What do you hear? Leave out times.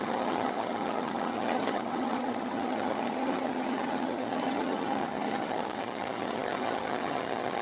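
Steady rumble of a high-speed passenger train at speed, heard from inside the carriage.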